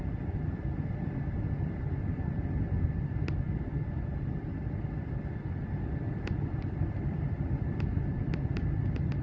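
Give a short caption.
Airliner cabin noise in flight: a steady low rumble of jet engines and rushing air heard at a window seat.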